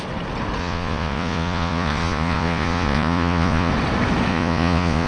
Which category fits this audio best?
Soundscapes > Urban